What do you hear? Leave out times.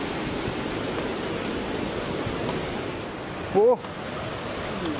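Steady rushing of a swollen mountain stream in spate, with a few short voice calls over it.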